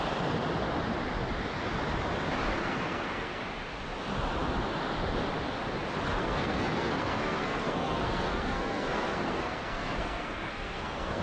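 Small waves breaking and washing up a sandy beach, the surf swelling and easing every few seconds, with wind buffeting the microphone.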